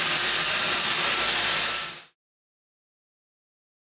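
Steady workshop background noise, a hiss with a low hum from machinery or ventilation, that fades out a little after two seconds into silence.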